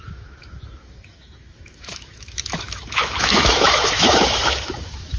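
Pond water splashing: a few light splashes about one and a half seconds in, then a hard, loud splashing for about two seconds that dies away near the end.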